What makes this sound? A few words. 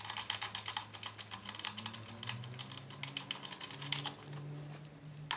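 ratchet wrench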